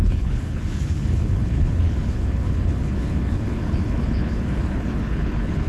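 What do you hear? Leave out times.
Car driving along a road.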